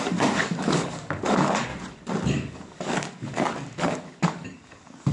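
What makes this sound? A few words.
footsteps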